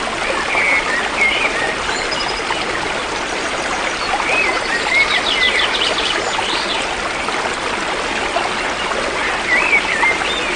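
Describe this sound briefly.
Steady rush of running water, like a stream, with birds chirping now and then and giving a few quick trills.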